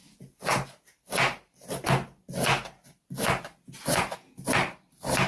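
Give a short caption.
Crinkle-cut knife slicing carrots on a wooden cutting board.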